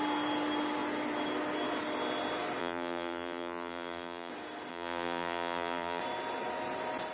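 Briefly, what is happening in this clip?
Kirby G7 Ultimate vacuum cleaner running with its hose and floor tool, a steady motor whine over rushing suction. The level rises and falls in long stretches as the tool is worked across a mat.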